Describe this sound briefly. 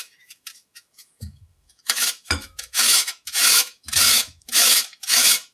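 A carrot grated by hand on a stainless steel box grater.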